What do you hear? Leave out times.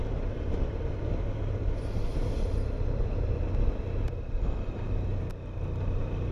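Motorcycle riding at road speed: the engine's steady low rumble under rushing wind noise on the moving bike.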